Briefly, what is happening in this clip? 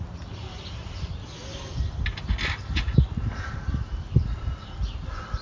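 Outdoor background of birds calling over a steady low rumble.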